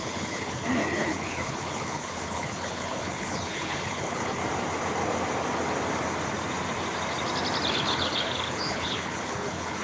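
Steady outdoor background noise with a few short bird chirps, and a quick rapid bird trill about seven and a half seconds in.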